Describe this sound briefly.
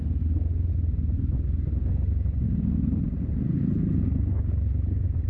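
A Kayo dirt bike's engine running steadily while it rides a rough dirt trail, heard from on board the bike.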